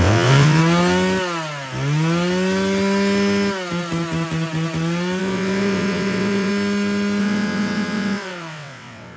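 Kawasaki TG33 two-stroke brushcutter engine revving, its throttle worked by hand: it climbs to a steady high speed three times with short dips between. About eight and a half seconds in it drops off and winds down to a stop.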